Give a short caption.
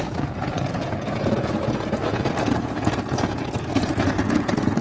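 Toy Henry vacuum cleaner's small motor running with a steady whir.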